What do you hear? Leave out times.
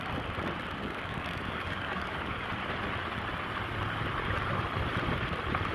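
Steady rushing wind and road noise from a moving motorcycle, with no distinct engine note standing out.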